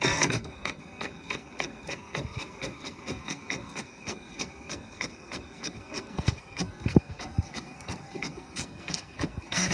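HP Officejet 4500 inkjet printer printing a page: a steady run of regular clicks as the print carriage shuttles back and forth, with louder whirring passes near the start and near the end.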